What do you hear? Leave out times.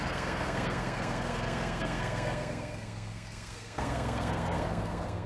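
Steady noise of construction machinery in a tunnel under repair.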